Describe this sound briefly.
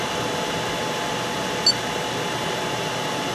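Cooling fans of a Mingda Magician X2 3D printer running with a steady whir while the hot end is heated for filament loading.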